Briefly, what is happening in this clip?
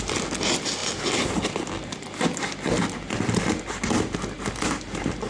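A plastic mailing bag and taped wrapping on a parcel crinkling as hands handle it and pick at it to get it open, with many irregular sharp crackles.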